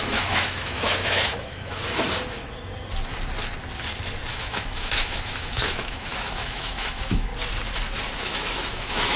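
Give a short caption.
Tissue packing paper rustling and crinkling in repeated bursts as hands pull it out of a cardboard mailer box and unwrap it.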